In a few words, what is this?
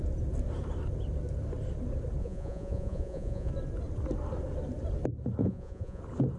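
rumble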